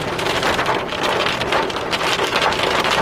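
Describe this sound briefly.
Heavy rain drumming steadily on a car's roof and windscreen.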